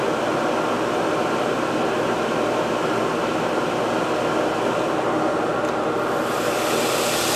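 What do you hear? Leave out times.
Belt grinder running steadily.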